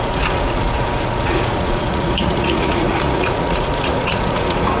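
Computer keyboard keys clicking as text is typed slowly, single keystrokes at irregular intervals.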